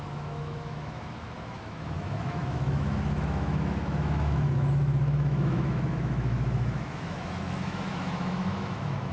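Cars driving past on a small-town street, engine and tyre noise close by. The sound swells to its loudest about halfway through, dips briefly, then rises again as a pickup truck approaches near the end.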